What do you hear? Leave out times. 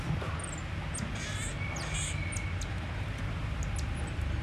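Pygmy marmoset giving a scattered series of short, very high-pitched chirps and squeaks, with a few brief rustles of its bedding, over a steady low hum.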